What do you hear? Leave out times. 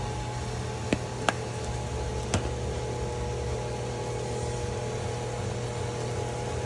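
A steady mechanical hum and whir, like a kitchen ventilation fan or appliance.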